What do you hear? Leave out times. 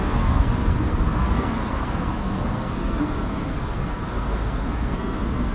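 City street traffic.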